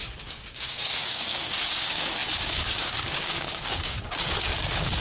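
Aluminum foil crinkling and crackling as a sheet is pressed and crimped down around the rim of a foil pan, with a short pause a little past four seconds in.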